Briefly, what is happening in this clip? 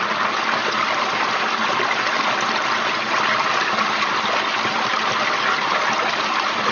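Forest stream running, a steady, even babble of flowing water.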